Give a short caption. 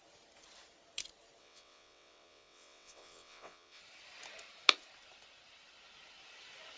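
Scattered sharp metallic clicks and taps from a brass carbide bicycle lamp being handled.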